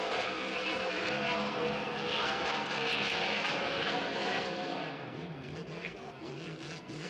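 A Grand Prix class racing hydroplane's V8 engine running at full throttle on a high-speed pass. The engine note is steady and loudest about two and a half seconds in, and from about four and a half seconds in its pitch wavers up and down.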